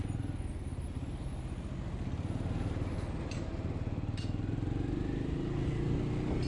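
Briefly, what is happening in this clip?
Benelli Imperiale 400's single-cylinder engine running under way.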